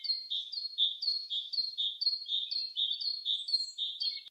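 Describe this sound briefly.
Songbirds chirping and trilling.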